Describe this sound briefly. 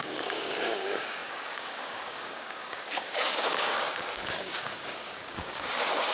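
Calico tabby cat hissing repeatedly in long breathy bursts.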